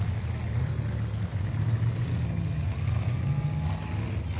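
Engines of several demolition derby cars running together during a race, a loud, steady low engine noise.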